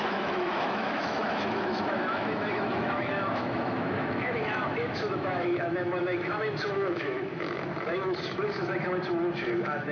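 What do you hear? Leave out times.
Loud, steady jet noise from a three-ship formation flypast of a Saab 37 Viggen, a Hawker Hunter and a Saab SK-60 (Saab 105).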